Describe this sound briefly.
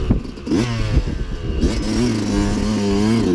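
Enduro dirt bike engine under way off-road, the revs rising and falling again and again as the throttle is worked over rough ground.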